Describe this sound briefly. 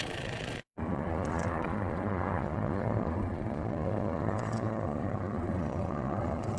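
Jet engines of a Boeing 737 airliner on low final approach.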